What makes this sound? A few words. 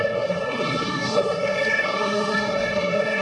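siren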